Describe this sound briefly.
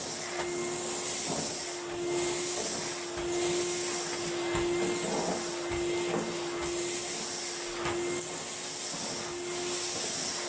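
Numatic Hetty cylinder vacuum cleaner starting up.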